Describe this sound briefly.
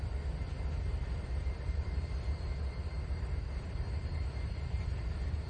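Diesel freight locomotives, a Norfolk Southern unit coupled to a Union Pacific unit, running with a steady low engine rumble and a faint steady whine above it.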